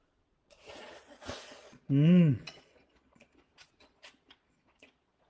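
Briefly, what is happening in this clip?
A metal spoon scraping and clicking against a ceramic bowl as rice, cabbage and a soft poached egg are mixed and scooped.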